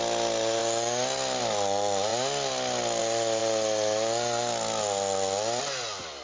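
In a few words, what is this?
chainsaw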